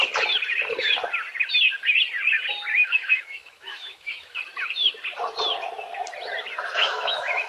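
Several small birds chirping and whistling at once, a busy overlapping chorus of quick high notes. A rougher, lower sound joins in during the last two or three seconds.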